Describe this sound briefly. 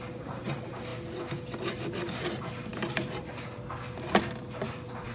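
Light rubbing and scraping with scattered small clicks over a faint steady hum.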